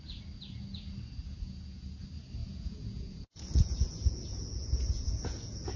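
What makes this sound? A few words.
insects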